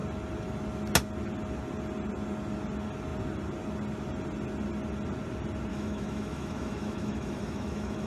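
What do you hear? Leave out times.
Steady cabin noise of a Bombardier CRJ-200 airliner in flight, heard from inside the cabin: a constant rush of airflow and its two rear-mounted turbofan engines, with a steady low hum and fainter higher tones.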